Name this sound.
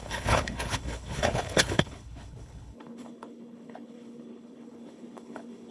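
metal tools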